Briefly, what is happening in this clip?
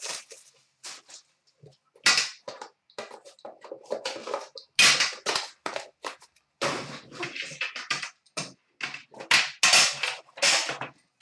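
Plastic wrapping crinkling and tearing, and sharp knocks of a metal card tin and its lid being handled on a glass counter, as an Upper Deck The Cup hockey box is unwrapped and opened. The crackling goes in irregular spurts.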